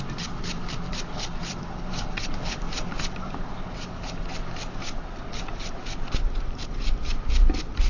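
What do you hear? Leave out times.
Large knife slicing a raw onion held in the hand.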